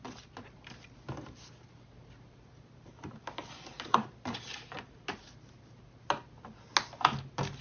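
Paper being creased with a bone folder on a plastic scoring board: light irregular clicks and taps of the tool and paper against the board, with short scrapes and paper rustling, and a longer scraping stretch a little before halfway.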